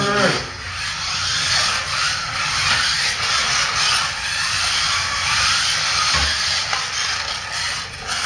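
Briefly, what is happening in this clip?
Kyosho Mini-Z electric RC cars running laps: a whirring hiss of small motors, gears and tyres on the mat that swells and fades as the cars come and go.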